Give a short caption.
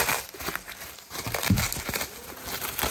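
Paper and plastic packing material rustling and crinkling as it is handled, in irregular bursts.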